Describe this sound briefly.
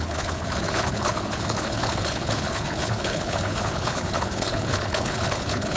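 City street ambience: steady traffic and engine noise, with a constant mid-pitched hum and scattered short clicks and knocks.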